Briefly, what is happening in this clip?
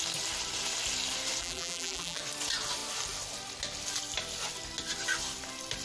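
Mutton stew masala sizzling in desi ghee in a nonstick pan as a wooden spoon stirs it, with scattered clicks of the spoon against the pan. This is the bhuna stage: the liquid has cooked off and the meat and masala are frying over high heat until the oil separates.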